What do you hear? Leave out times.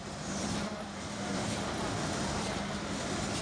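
Plastic slider zipper bag making machine running.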